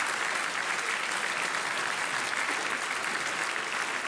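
Studio audience applauding: dense, steady clapping from a large crowd.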